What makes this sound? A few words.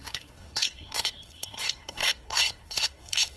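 bowl scraping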